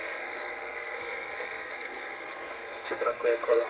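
The soundtrack of a handheld amateur video being played back: a steady, even hiss of outdoor background noise that starts abruptly, with a voice coming in about three seconds in.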